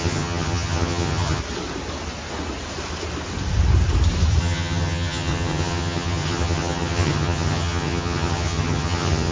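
Steady rain falling and pattering on hard surfaces. A low rumble swells about three and a half seconds in and fades over the next two seconds.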